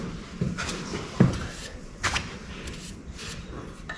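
Handling sounds of new main bearing shells being set into the saddles of a John Deere engine block: scattered light clicks and knocks of metal on metal, the loudest knock about one and a half seconds in.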